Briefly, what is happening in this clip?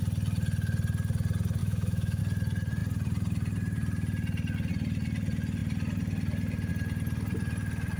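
BMW R 1250 GS Adventure's 1254 cc boxer twin engine idling steadily, with no revving.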